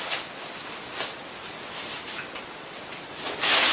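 Thin plastic carrier bag rustling and crinkling as a kitten scrabbles and pounces in it. There are a few short rustles at first, then a long, loud crinkling burst near the end as it leaps onto the bag.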